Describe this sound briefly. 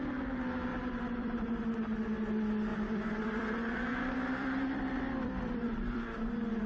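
Racing motorcycle engine heard from the bike's onboard camera under race conditions.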